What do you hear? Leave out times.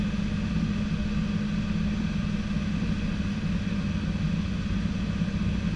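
Piper PA-34 Seneca's twin piston engines and propellers droning steadily on approach, heard from inside the cockpit.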